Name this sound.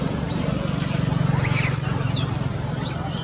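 animal call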